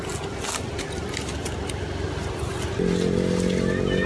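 A motor vehicle's engine running close by: a low rumble with a few light clicks, then about three seconds in a louder, steady engine hum sets in suddenly.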